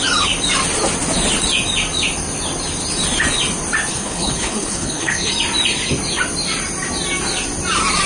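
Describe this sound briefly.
Black-naped orioles flapping their wings as they fly between perches in an aviary, with runs of short falling bird chirps throughout. The keeper takes the birds to be in breeding condition.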